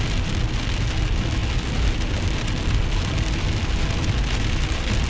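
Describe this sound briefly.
Heavy rain drumming on a car's windshield and roof, heard from inside the moving car, over a steady low rumble of the car driving on the wet road.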